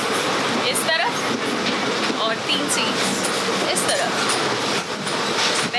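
Running noise of the 22164 Mahamana Express, an Indian Railways train on the move, heard inside a second-class chair car with its windows open: a steady, dense rumble of the coach on the track, with faint passengers' voices in the background.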